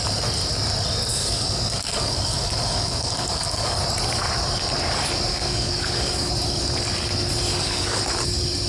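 Insects in the meadow, crickets, trilling as one unbroken high-pitched drone, with a few faint ticks over it.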